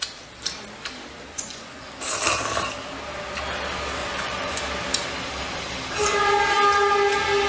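Chopsticks clicking and stirring in a paper cup of hot and sour glass noodles, with a short noisy slurp-like burst near the middle. About two-thirds of the way in, a loud steady held tone with several overtones starts and drowns out the eating sounds.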